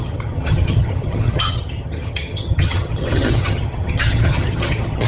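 Metal spoons and chopsticks clinking against bowls at a shared meal: scattered light clicks, with two dull low thumps about a second in and near three seconds.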